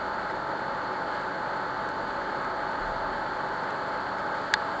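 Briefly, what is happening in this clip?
Steady background hum and hiss of the recording.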